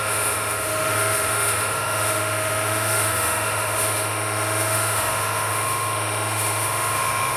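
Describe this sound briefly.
Backpack brush cutter's small engine running while mowing grass.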